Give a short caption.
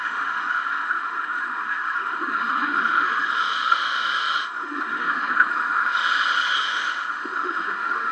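A scuba diver breathing through a regulator underwater.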